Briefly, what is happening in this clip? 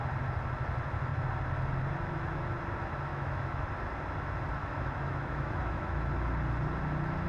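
A steady low hum with hiss, with no distinct events.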